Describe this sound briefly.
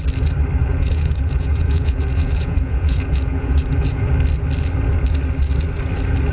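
Wind rushing over a handlebar-mounted GoPro Hero's microphone as a bicycle rides along a road, a steady heavy low rumble mixed with tyre noise on the tarmac.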